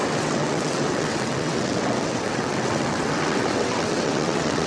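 Choppy river water splashing and washing against a rocky shoreline, with wind buffeting the microphone. A faint steady low hum sits underneath.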